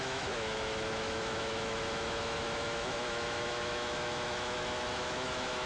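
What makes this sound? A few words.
race car engine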